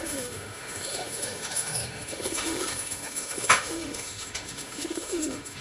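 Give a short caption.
A flock of domestic pigeons cooing.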